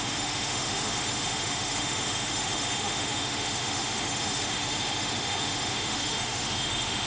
Washing machine work
clothes, clothing, dryer, laundry, machine, wash, washer, washing, washing-machine